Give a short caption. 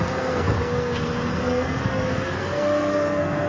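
Terex SKL873 wheel loader's diesel engine running under work.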